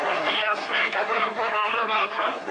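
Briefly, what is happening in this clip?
A pack of folkrace cars' engines revving hard as the heat gets under way.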